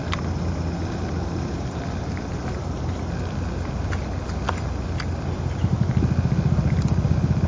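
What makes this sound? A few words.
cat eating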